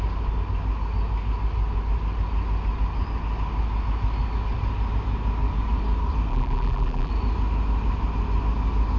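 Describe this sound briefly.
Diesel train engine running with a steady low rumble and a thin steady whine, slowly growing louder.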